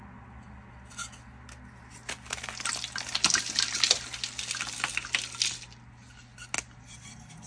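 Reformed gym chalk blocks and discs being crushed by hand, crackling and crumbling into powder in a dense run of small crunches that begins about a second in.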